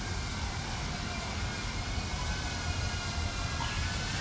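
FPV drone's motors whining faintly in flight, several pitches drifting slightly up and down, over a steady low rumble.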